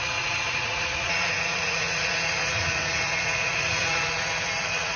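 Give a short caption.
Compact electric angle grinder with a thin cut-off wheel cutting through a carbon fiber sheet: a steady high whine over a dense hiss.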